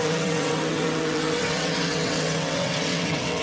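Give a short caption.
Lifted mud bog truck's engine running hard under load as it drives through a mud pit.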